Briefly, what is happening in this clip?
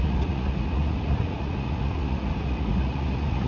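Inside a moving vehicle: a steady low road and engine rumble.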